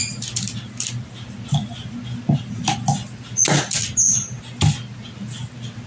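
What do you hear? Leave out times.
Scattered light taps and clicks of a paintbrush being dipped and worked in a small jar of black paint, with a few sharper knocks from handling the jar.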